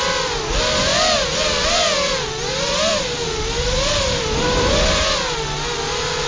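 ZMR-X210 FPV racing quadcopter's four RCX H2205 2350kv brushless motors on DAL T5045 three-blade props, whining as heard from the onboard camera. The pitch swoops up and down with the throttle as it dives and turns, over rushing air noise. The sound cuts off abruptly near the end.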